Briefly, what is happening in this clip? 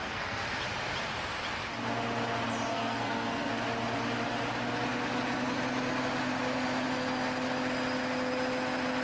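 Diesel locomotive engine running steadily under load while the locomotive puts out black exhaust smoke: a deep, even drone with a faint high whine that slowly rises, growing gradually louder.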